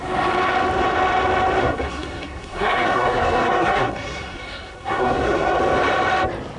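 A blowpipe blown into a wood fire in a clay chulha, three long blows each giving a steady hooting tone over a rush of air. The fire is being fanned to heat the tawa set on it.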